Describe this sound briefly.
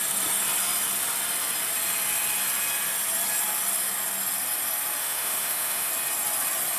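Large band sawmill running steadily.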